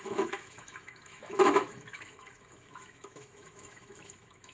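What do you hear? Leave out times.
Water heating in a pan of tamarind pods on the stove.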